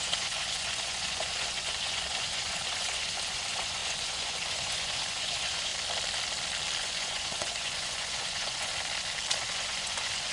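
Chicken drumsticks frying in a pan of plenty of hot oil: a steady sizzle, with a few faint clicks.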